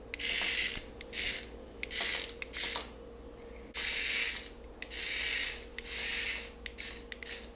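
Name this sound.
RC toy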